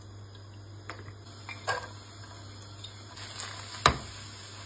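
A few light clicks and knocks of a spatula against a nonstick frying pan as chopped onions are stirred, the sharpest knock about four seconds in, over a steady low hum.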